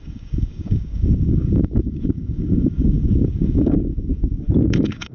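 Hunting dogs growling and worrying a downed animal close to the microphone, a continuous, choppy low rumble.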